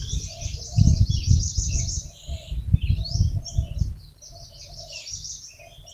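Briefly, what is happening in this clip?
Small birds chirping in a busy high-pitched chorus.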